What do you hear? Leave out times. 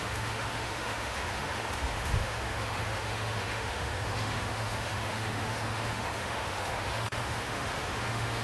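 Steady rain falling, a dense hiss dotted with sharper drop ticks, over a low steady hum.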